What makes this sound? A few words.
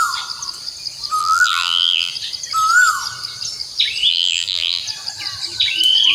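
bird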